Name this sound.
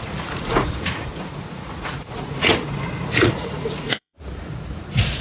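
slime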